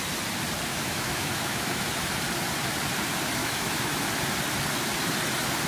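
Creek water spilling over low rock ledges in small falls: a steady rushing that grows slightly louder.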